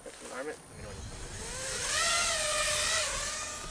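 A 5-inch FPV freestyle quadcopter set up as a pusher, its brushless motors and propellers spinning up about a second in. The whine rises in pitch and then wavers with the throttle as it lifts off.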